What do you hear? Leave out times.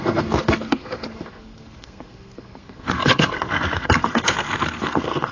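Courtship vibration signals of a male wolf spider drumming on a leaf, picked up by a laser vibrometer and played as sound: rapid ticking and tapping in bursts.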